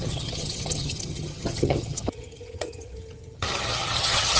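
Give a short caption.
Pieces of silver carp frying in hot oil in a kadai, a steady loud sizzle with a metal spatula scraping and turning them.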